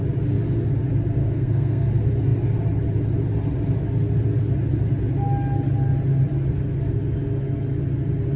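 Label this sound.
elevator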